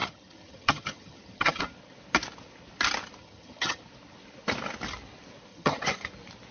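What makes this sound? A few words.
wood chopping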